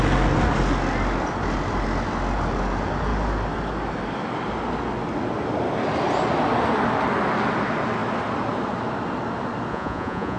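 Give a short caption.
Road traffic going by.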